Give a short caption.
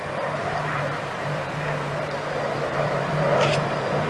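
Turboprop airliner on approach.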